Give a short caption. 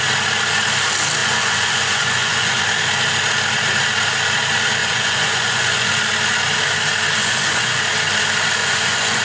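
Wood lathe running steadily, its motor humming, with the even hiss of a hand tool scraping the spinning wooden blank.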